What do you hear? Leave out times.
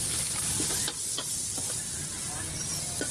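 Street-market background noise: a steady hiss over a low hum, with a few short clicks and knocks scattered through it.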